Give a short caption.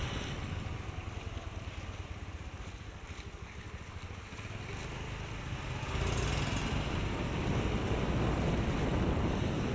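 Wind buffeting the tiny built-in microphone of a pair of camera glasses while moving through the streets, a steady rushing noise.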